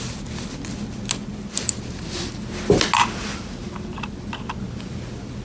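Handling noises from a Kailh GM 4.0 mouse switch in a small plastic tester holder: a few sharp clicks, then a louder clatter of knocks about two and a half seconds in, followed by a few faint ticks.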